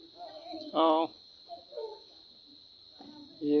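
A steady, high-pitched insect trill, typical of crickets, under a man's brief speech.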